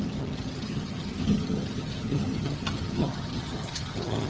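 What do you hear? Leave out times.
Steady rain falling.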